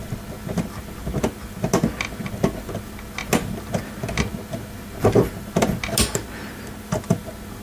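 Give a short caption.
A 3/16 nut driver backing small bolts out of the front of a GM Delco car radio's sheet-metal chassis: irregular light clicks and taps of metal on metal, a few louder knocks among them.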